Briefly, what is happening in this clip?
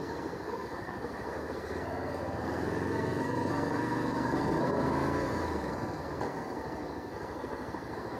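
Motorcycle engine running as the bike is ridden slowly over a rough, broken unpaved road, its note swelling and easing as the rider opens and closes the throttle.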